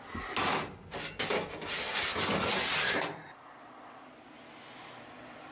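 Sheet metal being handled: scraping and clattering with several sharp metallic knocks, stopping about three seconds in.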